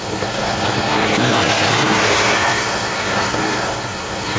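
Small waves washing up a sandy beach. One wave rushes in about one and a half seconds in, swells and fades over a couple of seconds, and another begins near the end.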